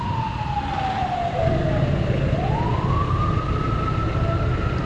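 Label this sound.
siren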